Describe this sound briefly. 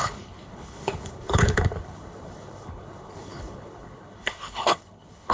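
Knife cutting tangerines and a lemon on a wooden cutting board: irregular sharp knocks of the blade on the board, with rubbing and handling of the fruit and peel between them.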